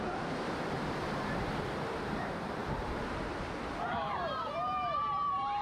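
Churning whitewater of a river rapids raft ride, a loud, steady rush of water. From about three and a half seconds in, several voices cry out over it in high, sliding tones.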